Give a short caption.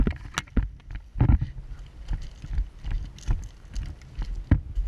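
Running footsteps on dirt and loose gravel, heard from a body-mounted camera that jolts with each stride.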